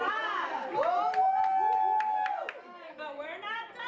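Voices of a group: a long held shout lasting about a second and a half, with a few sharp claps under it, between bursts of talking.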